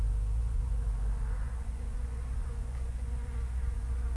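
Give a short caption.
A steady low buzzing hum over a deep rumble, unchanging throughout.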